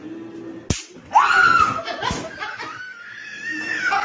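A sharp electric snap about a second in, from an electric fly-swatter racket zapping a finger poked into it, followed at once by a woman's loud, rising scream as she jerks back from the shock.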